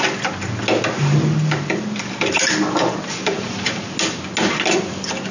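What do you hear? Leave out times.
Irregular small clicks and taps of metal pliers on the pins of an octal valve socket as the pins are squeezed into a circuit board.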